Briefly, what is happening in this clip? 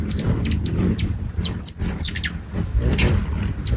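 Hummingbirds at nectar feeders, many short high chirps and chips, with three louder brief high sweeping sounds spread through. A low steady rumble sits underneath.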